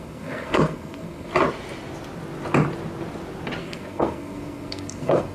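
Kitchen knife coming down through raw chicken drumsticks onto a plastic cutting board, five sharp knocks about a second apart while the meat is scored along the bone.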